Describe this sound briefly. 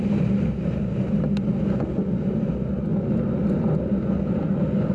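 Traffic heard from a bicycle.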